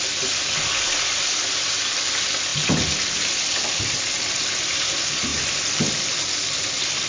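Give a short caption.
Flour-coated chicken wings deep-frying in hot oil: a steady, crackling sizzle.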